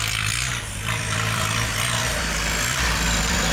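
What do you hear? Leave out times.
Small engines of home-built racing tractors revving up and dropping back repeatedly as they drive.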